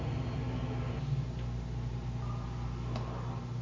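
Steady low hum with a faint click about three seconds in.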